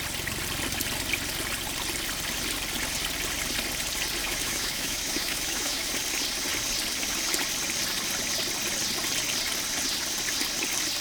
Flowing Well on Trails End, Potholes Wildlife Refuge Area, Marion, IN, USA - Flowing Well at Trails End, Miami State Recreation Area
Sounds heard at the flowing Well at Trail's End, Miami State Recreation Area. The spring, fisherman talking, a speedboat, and cicadas. Recorded using a Zoom H1n recorder. Part of an Indiana Arts in the Parks Soundscape workshop sponsored by the Indiana Arts Commission and the Indiana Department of Natural Resources.
Indiana, United States of America